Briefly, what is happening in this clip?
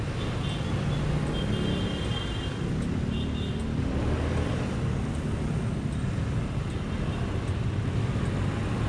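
Dense road traffic heard from a scooter in a slow queue: vehicle engines running close by, with short horn beeps at intervals.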